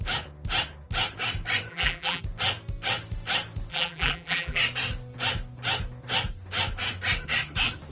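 Moyu cube robot's motors rapidly turning the faces of a 3x3 speed cube, a quick whirring rasp with each turn at about three to four turns a second, as it scrambles and solves continuously in infinite shuffle mode.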